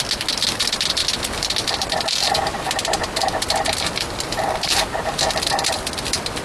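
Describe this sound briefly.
Whipped cream squeezed from a plastic piping bag.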